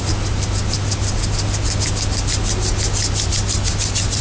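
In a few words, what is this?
flour mixing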